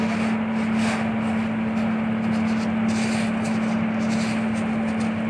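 Plastic scoop scraping and digging through clumping bentonite clay cat litter, with short gritty scrapes about a second in and again from about three to four and a half seconds in. A steady hum runs underneath.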